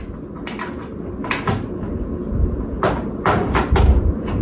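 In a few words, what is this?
cordless drill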